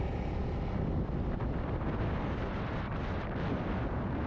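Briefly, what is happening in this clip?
Motorcycle engine running under way with wind rushing over the microphone, the engine note drifting up and down with speed.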